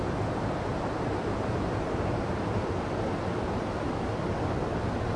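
Mountain stream rushing over boulders into a pool: a steady, even rush of white water.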